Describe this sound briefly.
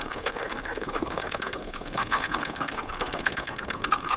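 Bat calls.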